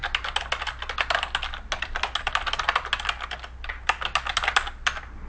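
Typing on a computer keyboard: a quick run of key clicks, stopping about five seconds in.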